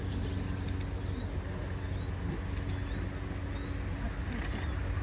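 Steady low background hum with a few faint, scattered bird chirps; no single sound stands out.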